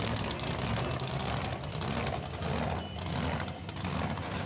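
Supercharged Ford Hemi engine of a drag altered running loud and uneven at low speed, its level swelling and dropping about once or twice a second.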